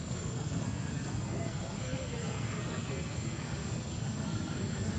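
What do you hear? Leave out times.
A steady low rumble, like a distant motor, with faint voices in the background.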